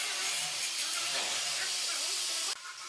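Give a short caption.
Handheld electric drill running in several long bursts with short pauses, its motor pitch rising and falling as the trigger is worked.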